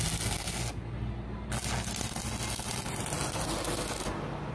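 Electric arc welding on steel tubing: the arc's crackling hiss in two runs, the first stopping about a second in and the second starting shortly after and stopping near the end, over a steady low hum.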